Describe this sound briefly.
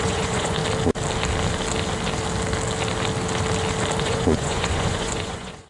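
Italian sausages, peppers and onions sizzling and simmering in their cooking water in a USGI mess kit pan over a wood-burning camp stove.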